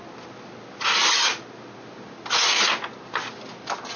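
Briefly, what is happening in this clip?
Freshly sharpened kitchen knife slicing through a held sheet of paper.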